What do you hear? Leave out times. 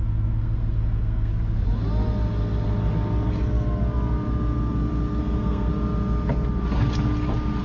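Diesel engine of a compact construction machine running steadily.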